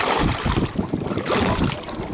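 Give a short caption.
Splashing as a hooked largemouth bass is brought to the boat and landed.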